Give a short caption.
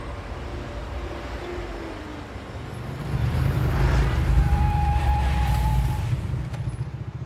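A heavy tanker truck drives along a city street.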